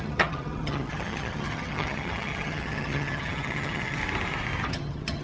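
Hand laminating roller rolled over epoxy-wetted fiberglass cloth on the hull, a fast dry rattle of ticks from about half a second in until about four and a half seconds in. A sharp click comes just before it.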